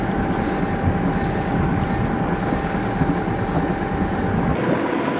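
Wind buffeting the microphone aboard a sailboat moving through an anchorage, with a faint steady whine over it. The low rumble drops away about five seconds in.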